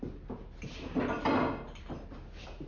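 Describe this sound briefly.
Café chairs being dragged and shuffled on the floor as people sit down at a table.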